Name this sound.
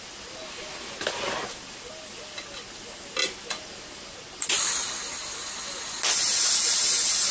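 welding torch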